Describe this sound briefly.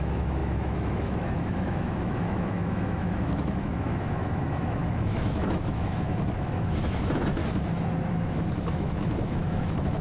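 Scania L94UB single-decker bus's diesel engine running under way, heard from inside the saloon. The low engine note swells and eases several times as the bus pulls and backs off, with a few short knocks and rattles.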